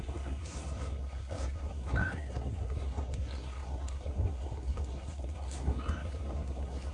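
Domestic cat purring steadily, with two brief high squeaks, one about two seconds in and one about five and a half seconds in.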